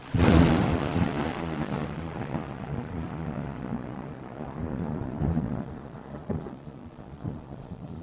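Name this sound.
thunder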